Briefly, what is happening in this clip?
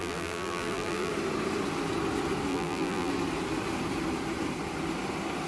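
Small electric rice milling machine running steadily while milling paddy, separating husk from rice: an even, dense mechanical hum.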